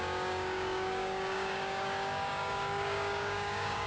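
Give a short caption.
LS V8 with an aftermarket camshaft and headers, swapped into a 1994 Chevy pickup, making a full-power pull on a chassis dyno. Its pitch climbs steadily for most of the pull.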